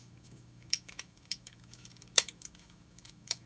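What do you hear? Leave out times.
Irregular clicks and clacks of the Metal Composite Zeta Plus figure's die-cast metal and plastic parts and joints as it is handled and transformed.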